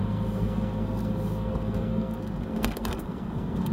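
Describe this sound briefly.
A car driving along a road, heard from inside the cabin.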